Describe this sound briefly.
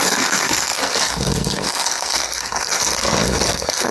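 Plastic courier mailer and the black plastic bag inside it crinkling and tearing as they are pulled open by hand: a steady run of rustles and small rips.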